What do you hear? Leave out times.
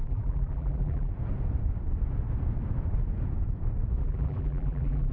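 Strong blizzard wind, sustained at about 40 mph, buffeting the microphone: a loud, steady low rumble.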